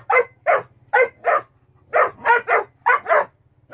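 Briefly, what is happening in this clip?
German shorthaired pointers squabbling. First come a few drawn-out, wavering growling and whining vocalizations.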